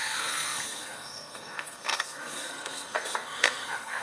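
Briggs & Stratton V-twin engine being turned over slowly by hand, with faint metallic clicks and light rattling from the engine, including a few sharp clicks about two and three seconds in.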